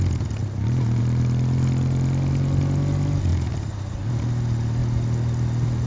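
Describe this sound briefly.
Kawasaki W800's air-cooled parallel-twin engine running through its stock exhaust while riding at a steady cruise.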